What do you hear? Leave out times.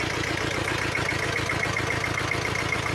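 Iseki TS1910 compact tractor's diesel engine running at low speed, a steady, fast pulsing chug as it pulls a light trailer.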